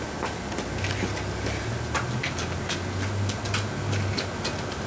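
Scattered light clicks and scuffs of a toddler's steps and a small plastic ball on a concrete patio. A low steady hum sounds from about a second in until past four seconds.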